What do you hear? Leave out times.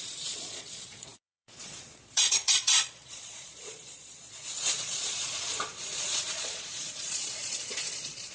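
A knife sawing through crusty bread rolls: a scratchy rasp with many small crackles.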